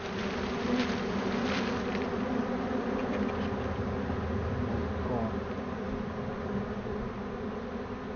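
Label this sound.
honey bees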